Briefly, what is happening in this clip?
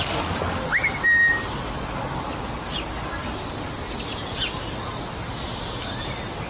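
Wild birds chirping and singing in woodland: many short, high calls and trills come in bursts, over a steady low background noise.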